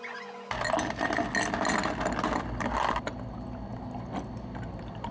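Ice cubes clattering into a tall glass for about two and a half seconds, starting suddenly about a second in, then water poured from a pitcher over the ice, with scattered light clinks.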